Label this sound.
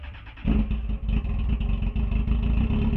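motorcycle engine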